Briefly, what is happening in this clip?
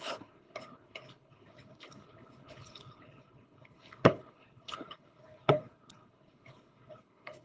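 Chopsticks clicking, tapping and scraping against a plate while picking up the last noodles.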